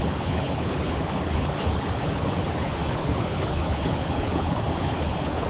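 Small mountain-stream waterfall cascading over boulders into a pool: a steady rush of water.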